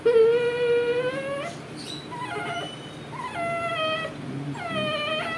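Dog crying in long, high whimpering whines, about four in a row with short breaks between, while its ear is being cut and cauterised in an ear cropping.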